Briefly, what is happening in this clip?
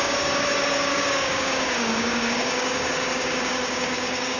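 Electric motor and propeller of a HobbyZone Firebird Stratos RC plane, heard from a camera mounted on the plane: a steady whine at one pitch over a hiss.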